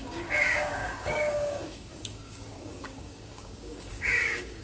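Birds calling with harsh cries: a long call about half a second in, a shorter one just after, and another near the end. A brief low thump comes right at the end.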